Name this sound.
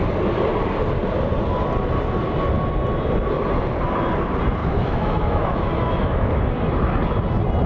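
jet aircraft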